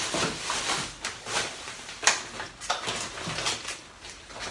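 Light knocks and rustling as grocery packages are handled and set down on a wooden table.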